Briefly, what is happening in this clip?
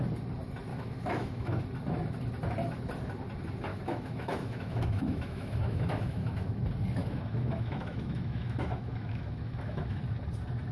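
Irregular light knocks and clicks, a few of them louder, over a steady low hum.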